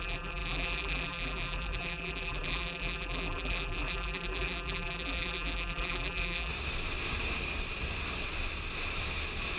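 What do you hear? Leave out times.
Steady rush of wind over a helmet-mounted camera's microphone while riding a motorcycle at road speed, with the engine running underneath.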